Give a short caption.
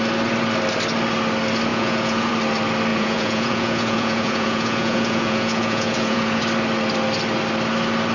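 John Deere 8100 tractor's six-cylinder diesel engine running steadily under load while pulling a disk ripper through the field, heard from inside the cab.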